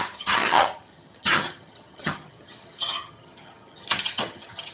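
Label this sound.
trowel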